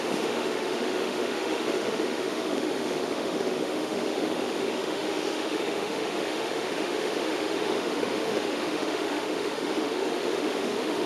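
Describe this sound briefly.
Steady drone of a shuttle bus's engine and tyres on a wet road, heard from inside the cabin, with a few brief knocks.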